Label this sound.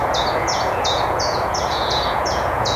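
bird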